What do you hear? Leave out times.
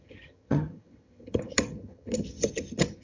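Lock pick and tension tool working the pin tumblers of an old UAP Euro cylinder: irregular small metallic clicks and scrapes with a few dull knocks.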